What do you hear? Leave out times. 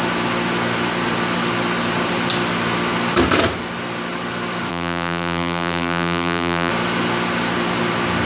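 Steady mechanical hum of a running appliance.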